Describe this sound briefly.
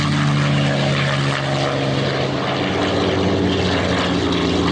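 Piston-engine propeller warbirds flying past: a P-51 Mustang's engine on a low pass, its note falling as it goes by.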